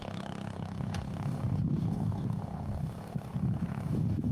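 Wind buffeting the microphone: a low, irregular rumble in gusts that grows stronger near the end, with one sharp click about a second in.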